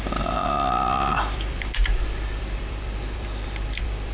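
Computer keyboard typing a terminal command, scattered key clicks. A brief wavering tone sounds about half a second in.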